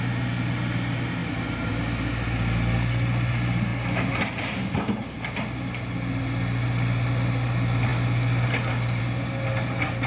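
Sumitomo SH210 hydraulic excavator's diesel engine running steadily under working load, with a few knocks and clatters of rock and metal in the middle and again near the end.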